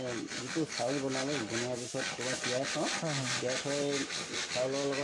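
A steady scratchy rubbing noise, like something brushing against the microphone, over men's low voices.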